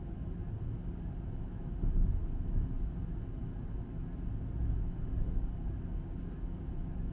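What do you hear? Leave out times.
Interior of a Toronto streetcar under way: a steady low rumble and motor hum, with a few sharp clicks and knocks from the running gear.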